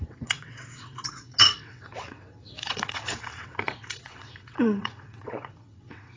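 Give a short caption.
Close-up chewing and biting of fried pempek fish cakes, with small mouth clicks throughout.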